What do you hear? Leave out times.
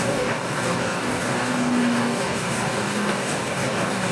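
Steady commercial-kitchen background noise, broken by a few sharp knocks.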